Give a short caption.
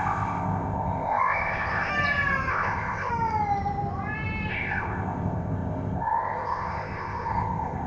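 Domestic cats yowling in a face-off: about five long, wavering caterwauls that rise and fall in pitch, the warning calls of an aggressive standoff.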